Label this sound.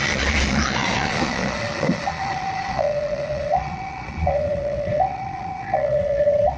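train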